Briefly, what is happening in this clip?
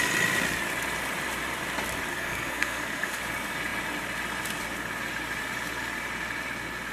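Baroness LM320AF ride-on front-deck mower running steadily while it cuts roadside grass.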